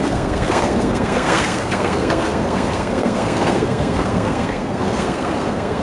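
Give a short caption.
Wind rumbling on the microphone over a steady hiss of outdoor city noise, swelling softly a couple of times.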